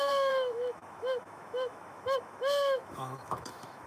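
Wooden duck call blown by mouth: one long note, three short notes about half a second apart, then another long note, each at about the same mid pitch and dipping slightly at its end.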